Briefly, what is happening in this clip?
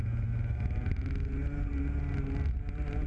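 Rotax Max Junior kart's 125cc single-cylinder two-stroke engine heard onboard at racing speed, its pitch repeatedly climbing and falling as the driver works the throttle.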